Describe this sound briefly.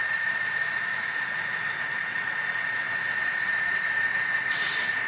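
N scale Atlas GP39-RN model diesel locomotive running along the track, its small motor giving a steady high whine.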